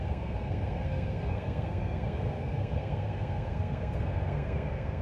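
Steady running rumble of a passenger train, heard from inside the carriage as it crosses a steel truss bridge.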